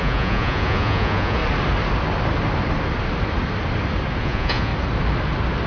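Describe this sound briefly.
City street traffic.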